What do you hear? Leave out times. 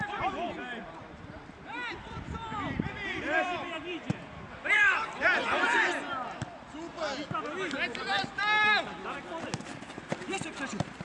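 Men shouting to each other across a football pitch.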